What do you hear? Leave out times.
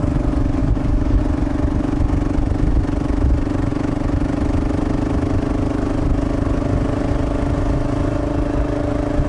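Kawasaki KLR650 single-cylinder engine with an aftermarket Lexx exhaust, running steadily at cruising speed, heard from the rider's position with wind rumble on the microphone.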